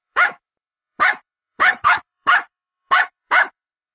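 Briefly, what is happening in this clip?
A dog barking.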